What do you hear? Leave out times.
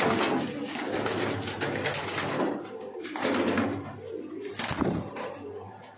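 Several domestic pigeons cooing in a small loft.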